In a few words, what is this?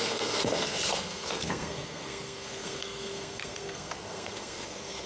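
fabric bag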